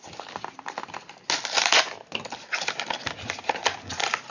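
Small cardboard blind box being torn open by hand: a run of ripping and rustling that thickens about one and a half seconds in, with some crinkling from the packaged figure bag inside.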